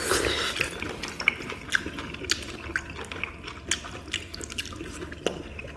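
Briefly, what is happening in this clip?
Several people eating spicy braised monkfish and side dishes: wet chewing and slurping.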